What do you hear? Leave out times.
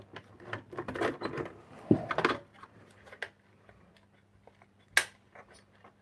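Handling noises of small hard objects being picked up and set down: scattered clicks, taps and light clatters.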